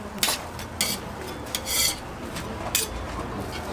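Metal tongs and a spatula scraping and clicking against a flat steel griddle in several short strokes, roughly one a second.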